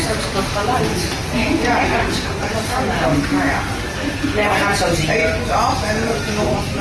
Kleiweg, Rotterdam, Netherlands - Sint Franciscus
Recorded inside Sint Franciscus Hospital using Soundman binaural microphones
Zuid-Holland, Nederland, 9 August 2022, 15:00